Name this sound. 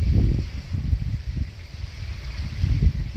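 wind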